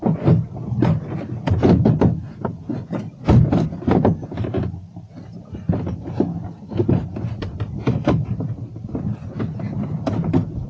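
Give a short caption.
Irregular knocks, thuds and rubbing as equipment and wiring are shifted around by hand inside a fiberglass boat locker.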